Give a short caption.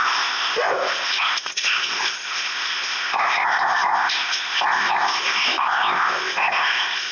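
A Doberman barking repeatedly in reply to recorded dog barking played back on a laptop, the live and recorded barks overlapping.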